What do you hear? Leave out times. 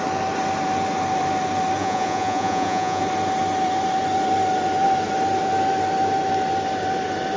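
A 3D-printer filament extrusion line running.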